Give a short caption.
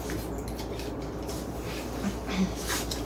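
Hair-cutting shears and comb being handled.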